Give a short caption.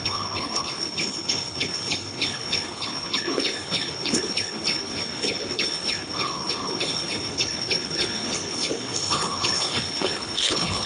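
Forest ambience dominated by insects: a steady high-pitched buzz throughout.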